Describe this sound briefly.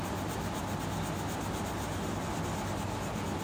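Colouring pencil rubbing back and forth on paper as a picture is shaded in, over a steady low hum.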